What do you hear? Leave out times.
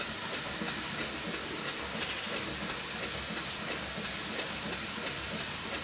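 Stuart Twin Victoria model twin-cylinder steam engine running on compressed air: a steady hiss with fast, regular exhaust beats and light mechanical ticking from the valve gear. The engine is part-way through a rebuild, and its builder says the valve timing is not yet quite right.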